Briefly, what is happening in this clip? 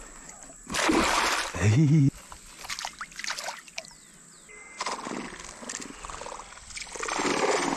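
Water splashing as a hooked traíra (wolf fish) thrashes at the surface.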